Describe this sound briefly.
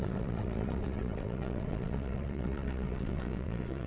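Heavy machinery's diesel engine running steadily, a deep even rumble, with faint scattered clanks.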